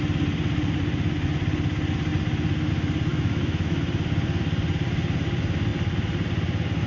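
Engine of a three-wheeled tempo (auto-rickshaw) running steadily as it drives along the road, heard from inside the vehicle.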